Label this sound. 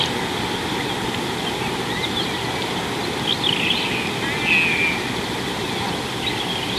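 bird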